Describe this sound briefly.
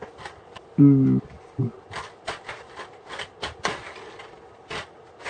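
Plastic building bricks clicking and rattling as pieces are handled and pressed onto a brick model: about a dozen short, sharp clicks at irregular intervals. Brief hums of a voice come in between.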